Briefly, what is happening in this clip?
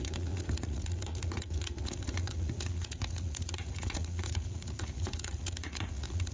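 Wood fire crackling, with dense, irregular snaps and pops over a steady low rumble of burning.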